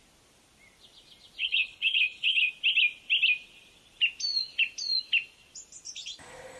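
A songbird singing: a quick run of sharp, repeated chirps followed by a few whistled notes that sweep up and down. Near the end the sound cuts abruptly to a steady hiss that begins to swell.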